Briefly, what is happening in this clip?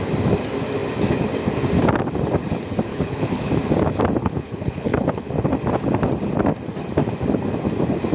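Passenger train running at speed, heard from inside the carriage: a steady rumble of wheels on the track, full of irregular rattles and knocks, with faint high squeals from the wheels now and then.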